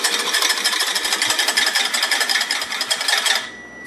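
Wire whisk beating an egg white in a small bowl: a rapid, even clatter of the wires against the bowl, pausing briefly about three and a half seconds in and then starting again.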